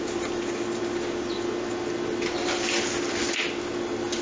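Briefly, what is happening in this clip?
Rose stems and leaves rustling and clicking as they are handled and pushed into floral foam: scattered short, sharp clicks and rustles.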